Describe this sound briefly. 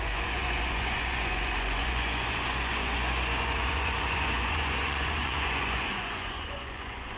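TCM 45 wheel loader's diesel engine running, revving up and dropping back several times as the machine drives and works its bucket.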